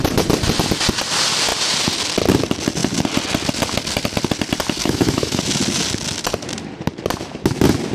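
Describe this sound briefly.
A 121-shot 1.3G combination fireworks cake firing in rapid succession: a fast stream of sharp shots with dense crackling from its crackling mines and crackling palm shells. Short lulls come between volleys.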